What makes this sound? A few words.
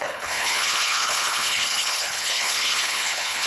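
chainsaw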